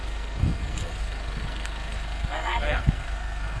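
Vehicle engine idling steadily, a low hum, with a brief faint voice about two and a half seconds in.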